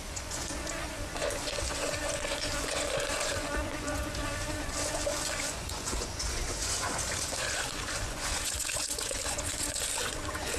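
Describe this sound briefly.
A flying insect buzzing close by, a thin hum that wavers in pitch and comes and goes. Soft clicks and rustles of hands working lemongrass stalks into a raw whole chicken.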